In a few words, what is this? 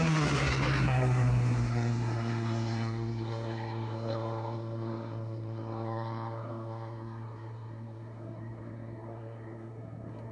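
aircraft engine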